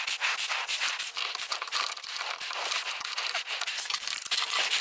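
Saw chain being fitted back onto a Stihl chainsaw's guide bar by hand: a continuous clatter of small clicks as the chain links rattle against the bar and sprocket, with light metal scrapes and taps as the parts are handled.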